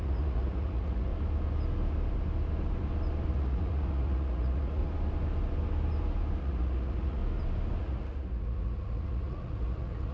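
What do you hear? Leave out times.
Classic Hymer motorhome's engine running with tyre and road rumble, heard from inside the cab.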